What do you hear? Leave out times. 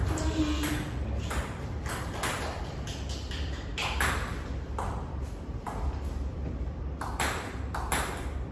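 Table tennis rallies: the ball clicks sharply off the bats and the table in quick runs of strokes, with pauses between points.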